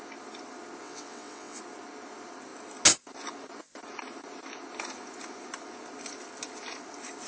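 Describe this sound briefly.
Dry branches of a leafless tree under a man climbing through it.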